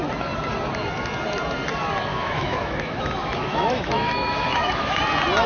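Spectators in a track stadium shouting and cheering during a relay race: many overlapping distant voices, with long held calls, growing a little louder near the end.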